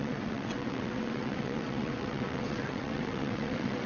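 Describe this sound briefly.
Safetran mechanical railroad crossing bells ringing continuously while the crossing is active, over a steady background rumble.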